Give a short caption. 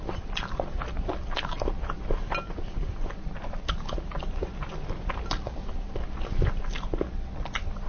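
Close-up chewing of spicy Buldak stir-fried instant noodles mixed with sliced cheongyang green chili peppers, with many small wet, crunchy clicks.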